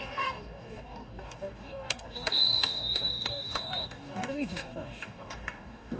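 A referee's whistle blows one steady, shrill blast of about a second and a half, starting about two and a half seconds in, blowing the play dead after a tackle. Several sharp clacks come around it, over scattered voices of players and spectators.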